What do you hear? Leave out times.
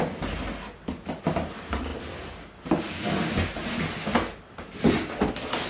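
A large cardboard shipping box being handled and worked open on the floor.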